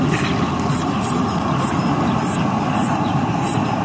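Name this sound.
insects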